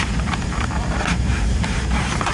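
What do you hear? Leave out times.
Hands handling a CD case and its paper lyric booklet: soft rustling with a few light clicks and taps.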